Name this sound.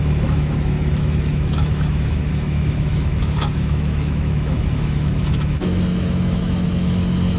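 metal fittings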